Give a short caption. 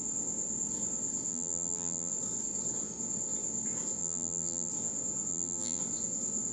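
Crickets trilling, one steady high-pitched tone, with a few short crunches of a crispy fried banana spring roll being bitten and chewed.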